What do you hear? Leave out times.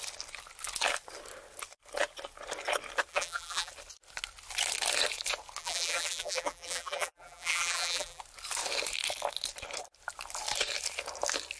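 Close-miked eating: loud, rapid crunching and chewing of crispy food, bite after bite, broken by several abrupt short silences.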